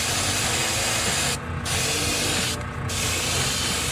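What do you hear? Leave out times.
Airbrush spraying clear coat onto a crankbait: a steady hiss of air and paint, cut by about ten brief pauses as the trigger is let off, over a steady low hum.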